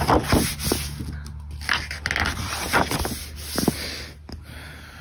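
Paper pages of a picture book being turned by hand: a series of short rustles and flaps that die away after about four seconds.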